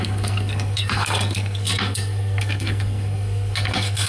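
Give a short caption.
Clam shells clinking against each other and against the metal wok as they are turned in boiling water with metal tongs: a scatter of sharp clicks and clacks.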